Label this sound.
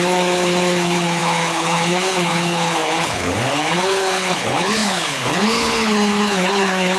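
chainsaw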